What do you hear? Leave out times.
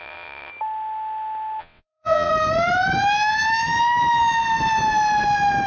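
A series of steady fire-dispatch alert tones of several pitches, sounding narrow as over a radio.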